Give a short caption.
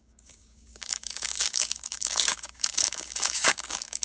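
Plastic foil wrapper of a trading-card pack being torn open and crinkled.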